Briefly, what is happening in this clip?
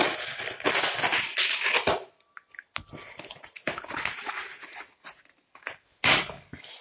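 Cardboard laptop box, its cardboard inserts and plastic wrapping being opened and handled.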